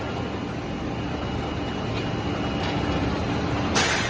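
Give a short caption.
Forging-line machinery running steadily, a motor-driven roller conveyor and heating furnace, with a constant low hum as a steel disc blank is carried into the furnace.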